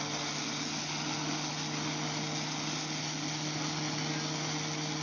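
Portable fire pump engine running steadily at high revs while pumping water, with the hiss of two water jets from the hose nozzles.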